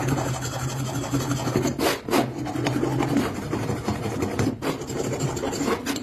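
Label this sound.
file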